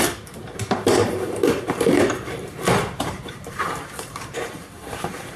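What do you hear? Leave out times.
A plastic Priority Mail mailer being torn open and a folded cardboard wrap pulled out and unfolded: irregular crinkling, tearing and scraping handling noise.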